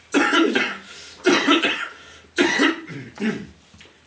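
A man's fit of laughter right after a punchline: four loud, breathy, cough-like bursts about a second apart.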